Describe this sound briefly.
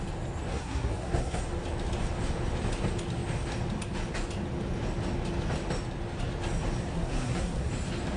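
Tatra T4D tram with B4D trailer running along the track, heard from inside the car: a steady rumble of wheels on rail with a constant hum and scattered clicks and knocks.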